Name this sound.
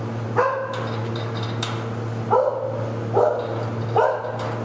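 dog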